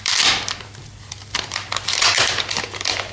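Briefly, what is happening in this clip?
Metallized anti-static bag crinkling as it is handled and opened and an Arduino Uno board is drawn out.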